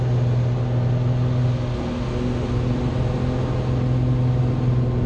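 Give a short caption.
Aerobatic plane's engine running steadily, heard from inside the cockpit as a loud, constant drone with wind noise.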